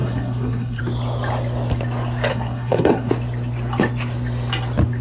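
Fish tank with its filter running: a steady low hum, with water dripping and a few light clicks and taps scattered through it.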